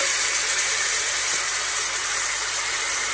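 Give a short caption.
Steady rushing hiss with a low hum underneath: constant kitchen background noise. A metal ladle taps lightly against the nonstick pot a couple of times as egg gravy is spooned in.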